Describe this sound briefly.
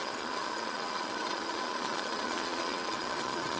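Drill press motor running steadily with a constant whine while its bit cuts a block fed along in a cross-slide vise.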